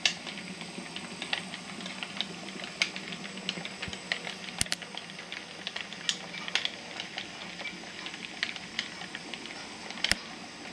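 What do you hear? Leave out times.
Model railway train running on track: a steady running noise with many small, irregular clicks as the wheels pass over the rail joints and pointwork, and a few sharper clicks scattered through.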